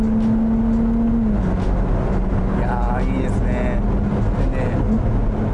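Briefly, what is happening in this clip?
Ferrari 296 GTS's 3.0-litre twin-turbo V6 hybrid engine pulling at a steady, high-pitched note under load, heard from the open cockpit with the roof down.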